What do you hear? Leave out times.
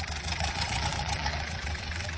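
Mitsubishi 4DR5 four-cylinder diesel engine running.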